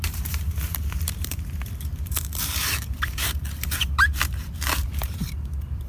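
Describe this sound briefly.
Knife cutting into the base of a Taiwan sweet bamboo shoot among dry leaf litter: a run of short crunches, scrapes and rustles over a steady low rumble.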